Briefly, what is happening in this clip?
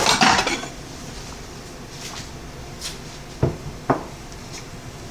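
A bowl and utensils clinking and clattering as they are handled.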